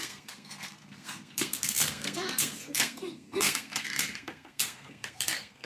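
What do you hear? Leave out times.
Several Beyblade spinning tops whirring on a plastic tray and clashing: repeated sharp clacks as the tops strike each other and the tray's rim, coming in bursts of rapid hits.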